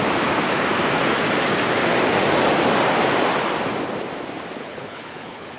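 Ocean surf washing onto a rocky beach, a steady rush of water that dies down about four seconds in.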